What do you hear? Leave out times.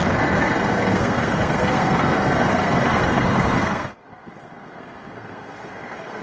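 A four-wheel-drive vehicle running as it tows a boat trailer.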